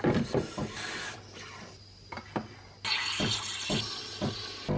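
Milk poured from a carton into a stainless steel milk jug, then a few light knocks as the jug is handled. About two and a half seconds in, the Sage espresso machine's steam wand starts a steady hiss for about two seconds as milk is steamed, and a steady machine hum starts near the end.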